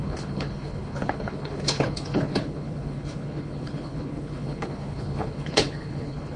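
Light clicks and knocks of MDF cabinet doors being opened and shut on concealed hinges. The two sharpest knocks come about one and a half and five and a half seconds in, over a faint steady hum.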